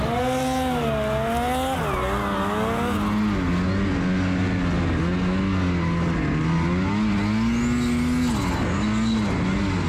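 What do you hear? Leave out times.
Turbocharged Lynx snowmobile engine revving hard in deep powder.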